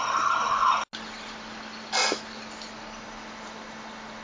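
Steady hiss of blowing air with a faint whine, which cuts off abruptly about a second in. After that a low steady hum, with one brief whoosh about two seconds in.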